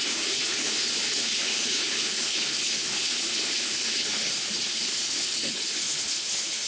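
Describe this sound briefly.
A loud, steady hiss, with scattered faint clicks of a wrench working the drive-shaft U-joint strap bolts under a heavy truck.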